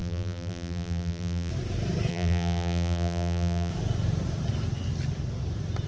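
A motor vehicle's engine running close by, a low rumble that grows louder about one and a half seconds in and stays up.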